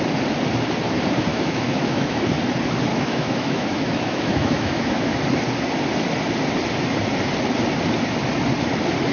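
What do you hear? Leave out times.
Stream water rushing steadily.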